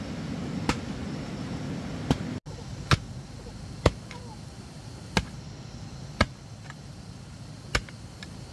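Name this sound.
hoe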